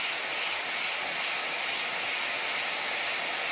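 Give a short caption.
Steady hiss of a jet of air blowing up to keep a marble floating.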